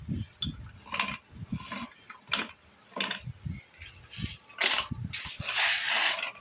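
Handling noise around a stripped-down Ford Toploader four-speed gearbox: irregular knocks, clunks and clicks of metal parts with rustling, and a longer rushing scrape about six seconds in.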